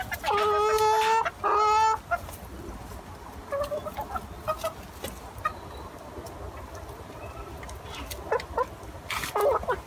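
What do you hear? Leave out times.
Domestic hens clucking.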